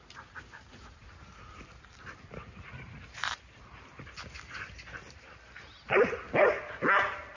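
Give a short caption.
Dogs playing, faintly panting and moving through most of it.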